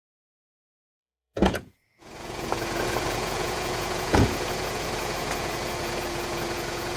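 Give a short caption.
Silence.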